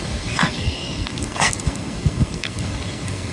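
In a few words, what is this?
puppy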